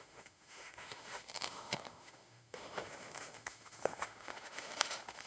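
Foam takeaway clamshell box being handled and its lid lifted: scattered light clicks and creaks with soft rustling.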